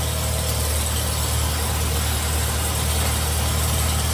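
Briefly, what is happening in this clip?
Antique farm tractor engine idling with a steady low hum, growing gradually louder.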